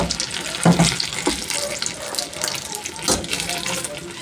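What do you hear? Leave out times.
Food frying in hot oil in a pan.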